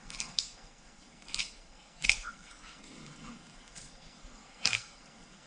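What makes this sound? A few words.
knife cutting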